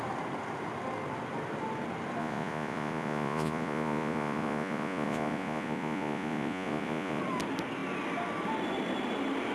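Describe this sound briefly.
Jet engines of a large twin-engine airliner running on the runway: a loud, steady rumble and roar, with faint engine whine tones over it.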